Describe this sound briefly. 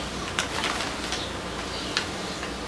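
White cloth snake bag rustling and crinkling as it is unwrapped and handled.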